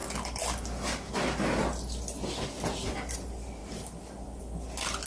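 Fork spreading egg salad over slices of white bread: soft squishing and scraping strokes in a few short bursts.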